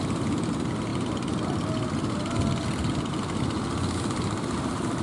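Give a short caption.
Outrigger fishing boat's engine running steadily as the boat motors through the waves, with the wash of water under it.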